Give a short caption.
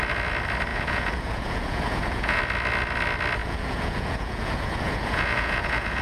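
Steady rush of wind and airflow in the cockpit of a RANS S-10 Sakota single-engine light plane in flight after losing its propeller.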